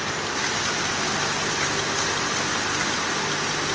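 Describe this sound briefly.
Yarn rewinding machine running steadily, its electric motor turning the drums that wind up yarn unravelled from defective knitted sweater fabric; a steady low hum over an even hiss.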